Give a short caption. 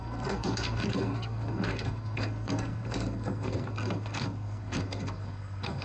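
A 45-degree fuel-line fitting being turned and fitted by hand onto the port of a fuel pump unit on a fuel tank: many small irregular clicks and scrapes of fitting against port.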